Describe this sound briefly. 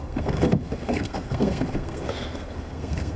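Water splashing and sloshing as a capsized Hobie tandem kayak is pulled back upright from the water.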